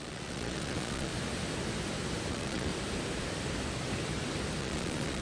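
Waterfall and the rocky stream below it rushing in a steady, even wash of water noise, swelling over the first second and then holding.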